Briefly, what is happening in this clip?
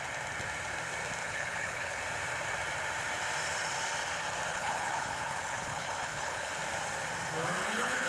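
Vintage two-stroke racing snowmobiles running hard as they race past.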